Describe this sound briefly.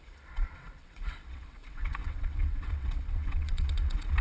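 Wind rumble on an action camera's microphone together with the rattle and clatter of a mountain bike riding fast down a rocky trail, tyres knocking over loose stones.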